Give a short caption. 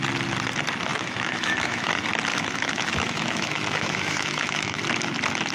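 Heavy rain falling, a dense hiss made of many close drop impacts.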